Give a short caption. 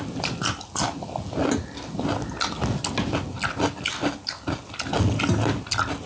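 Close-up chewing and biting on crunchy food, mainly fried namkeen mixture and cucumber eaten with soaked rice, heard as many short, crisp crunches at an uneven pace.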